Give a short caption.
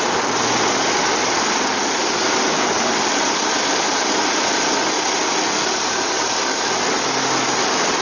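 Snowmobile track on a DIY electric snowbike driven by its ME1115 electric motor in a first test run: after two short clicks.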